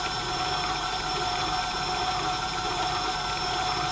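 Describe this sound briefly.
A KitchenAid Classic stand mixer's motor runs steadily, with a whisk beating cream cheese frosting in a steel bowl.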